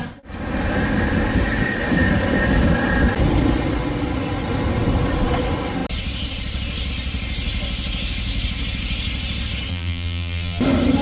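Outdoor street ambience: a steady low engine rumble with background noise.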